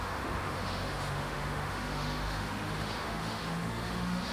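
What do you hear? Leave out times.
Steady low rumble of vehicle engines.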